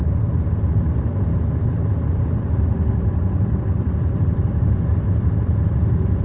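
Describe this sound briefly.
Caterpillar C13 ACERT inline-six diesel of a 2009 NABI 40-foot transit bus, heard from the back of the cabin, running steadily.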